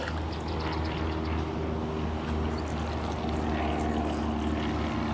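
A steady mechanical drone, like a motor or engine running at a constant speed, holding one pitch throughout.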